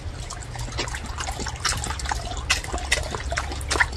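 Water poured from a soft flask into a collapsible silicone dog bowl: a faint trickle with scattered small irregular clicks and splashes.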